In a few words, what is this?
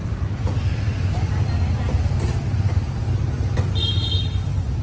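motorbike traffic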